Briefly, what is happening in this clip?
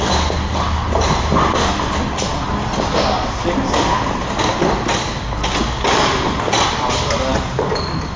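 Indistinct chatter of people in a large, echoing hall, with frequent sharp clicks and knocks close by and a low hum that comes and goes.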